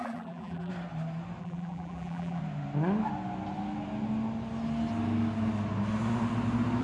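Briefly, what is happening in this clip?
Toyota AE86 driven hard on a circuit, drifting.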